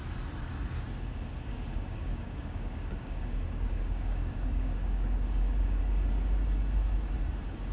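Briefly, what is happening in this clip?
Steady low road and engine rumble inside the cabin of a moving car, with a couple of brief knocks.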